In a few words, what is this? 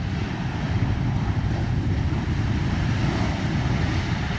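jet airliner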